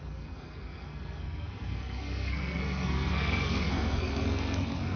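A low engine rumble that swells about two seconds in and holds, with a faint high whine above it, from a passing motor.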